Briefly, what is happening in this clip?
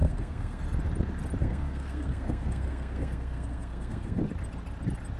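An off-road 4x4's engine runs steadily while the vehicle drives over rough, rocky ground, with frequent knocks and rattles as it jolts.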